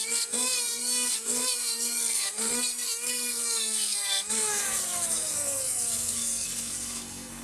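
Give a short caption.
Handheld electric planer shaving a wooden beam in repeated strokes: a high whine from the spinning cutter head, with the motor's pitch dipping as the blades bite into the wood and rising again as each stroke ends.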